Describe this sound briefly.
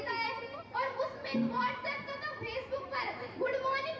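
Speech only: a girl speaking continuously into a microphone, amplified over a public-address system.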